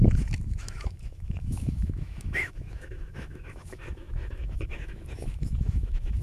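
Siberian husky sniffing and snuffling hard with its nose in loose soil right at the microphone: quick breaths and scrapes of earth over a low rumble.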